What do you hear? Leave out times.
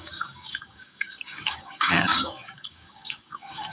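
Scattered small clicks and taps of a metal spoon against a bowl and of a boiled balut eggshell being cracked and picked off by hand.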